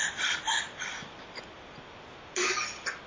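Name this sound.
cough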